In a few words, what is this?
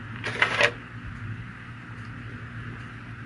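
toy car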